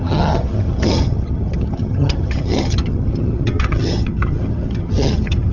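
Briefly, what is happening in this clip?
Wind and road noise during a bike ride.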